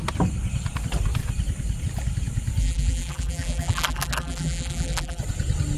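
Small boat engine running steadily with a low rumble, with a few sharp clicks and knocks near the start and about three and a half seconds in.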